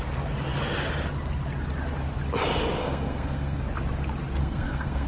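Low steady background of water lapping at shoreline rocks, broken by one short, sudden sound about two seconds in.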